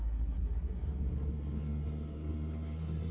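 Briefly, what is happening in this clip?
A motor vehicle engine running with a steady low drone.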